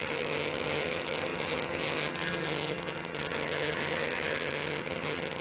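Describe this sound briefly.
Electric go-karts racing on an indoor track: a steady hum of motors and tyres, with faint high motor whines rising and falling as karts pass.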